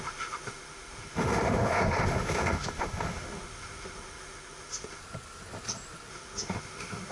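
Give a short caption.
Wooden beehive parts being handled.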